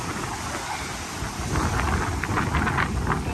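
Wind buffeting the microphone over small Baltic Sea waves washing up over the sand and around bare feet, the wash growing louder about halfway through.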